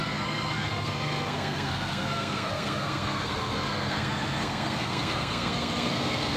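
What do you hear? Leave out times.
Several sirens wailing, their pitches rising and falling over one another, over the steady low drone of passing vehicle engines.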